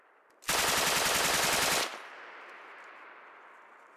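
A machine gun fires one long burst of rapid, evenly spaced shots for about a second and a half, very loud at close range, starting under a second in and stopping abruptly. Its echo then fades slowly across the open valley.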